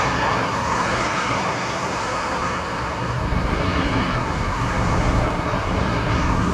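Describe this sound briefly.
Road traffic with trucks driving past, two swells of engine and tyre noise that build and fade.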